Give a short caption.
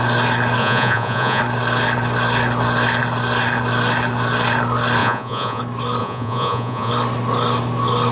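Brastemp 16 kg BWK16 washing machine agitating a queen-size bedspread during the wash stage of its comforter programme.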